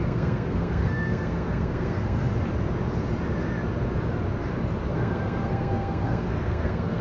This recording was taken in the heart of the Trenton Transit Center on a balmy Friday evening.
Trenton, NJ, USA, 18 October 2013